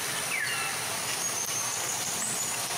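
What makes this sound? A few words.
outdoor ambience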